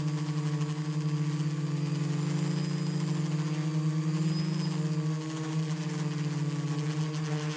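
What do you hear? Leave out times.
Quadcopter's electric motors and propellers humming steadily, heard from a camera mounted on the multirotor; the pitch shifts a little as the motors change speed.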